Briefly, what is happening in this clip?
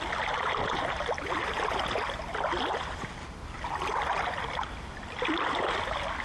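Legs wading through shallow floodwater.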